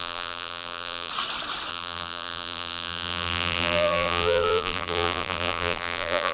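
Water rushing down a steep open body slide around a rider, heard close up from the rider's camera. It grows louder about halfway through as the rider picks up speed, with spray and splashing near the end at the splashdown.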